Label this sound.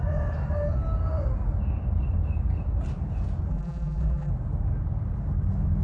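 rooster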